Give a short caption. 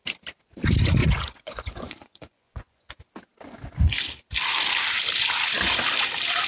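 A pig grunting and snuffling as it roots beside a water trough.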